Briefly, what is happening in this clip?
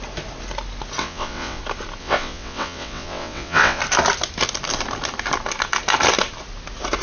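Foil booster-pack wrapper crinkling and tearing open in irregular bursts.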